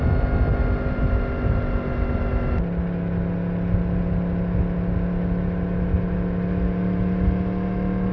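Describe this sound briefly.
Yamaha MT-10's crossplane-crank inline-four with its stock exhaust, running under way on the road.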